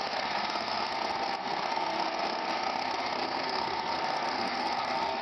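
John Deere LX176 lawn tractor engine running steadily at constant speed.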